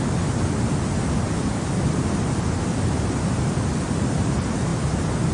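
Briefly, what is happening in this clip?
Steady pink noise played for sleep: an even, unbroken rush with most of its weight in the low end and no changes.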